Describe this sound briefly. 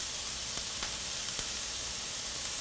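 Diced onions sizzling steadily in a preheated skillet as they sweat: an even, high hiss, with a few faint ticks.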